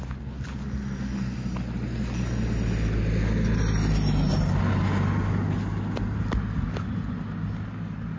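A motor vehicle passing on the road: its noise builds to a peak about four seconds in and then fades, over a steady low drone. A single sharp tick comes about six and a half seconds in.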